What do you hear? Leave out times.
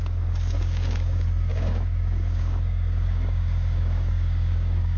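Side-by-side UTV engine idling steadily, with hay rustling and scraping as it is pushed off the bed.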